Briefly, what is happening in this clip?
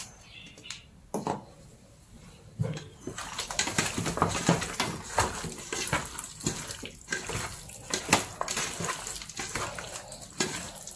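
Pieces of eel being squished and mixed by hand with spice powder in a metal bowl: a steady run of wet squelching and slapping, with the fingers now and then knocking the bowl.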